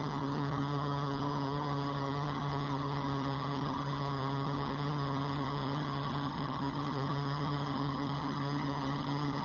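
F/A-18 Super Hornet's jet engines running on a carrier flight deck: a loud, steady jet noise with a low hum and a high whine that holds throughout.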